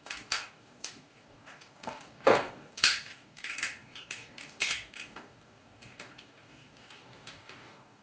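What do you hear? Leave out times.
King crab shell being cracked and snapped apart by hand: a string of sharp, irregular cracks and crunches.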